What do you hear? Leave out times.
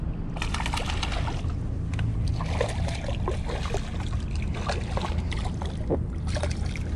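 Water splashing and sloshing as a released sea robin hits the surface below a dock and thrashes.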